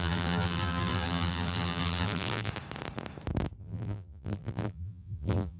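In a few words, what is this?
rain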